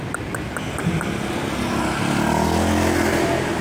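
A motor vehicle passes by on the street, its engine sound swelling to a peak about three seconds in and then fading. Before it comes a quick run of light clicks in the first second.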